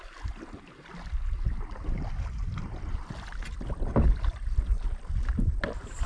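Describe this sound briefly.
Kayak paddles dipping and splashing in calm river water as the boats move along.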